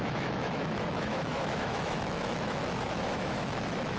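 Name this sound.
rocket launch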